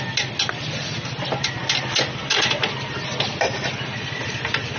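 Scattered sharp metal clicks and taps as the top eye of an aftermarket coil-spring rear shock absorber is worked onto the scooter's upper mounting bracket, the loudest about two seconds in.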